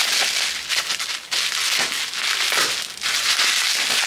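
Plastic packaging crinkling and crackling as it is handled and opened, in irregular bursts that grow denser and louder toward the end.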